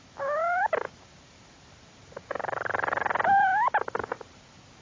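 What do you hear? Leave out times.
Leach's storm petrel calling close up from inside its burrow.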